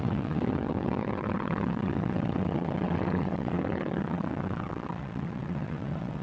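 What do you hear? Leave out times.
A group of Indian Chief motorcycles' flathead V-twin engines running at cruising speed on the open road. The steady drone swells and eases a few times as the bikes ride on.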